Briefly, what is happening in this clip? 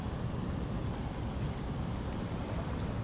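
Steady rush of flowing river water.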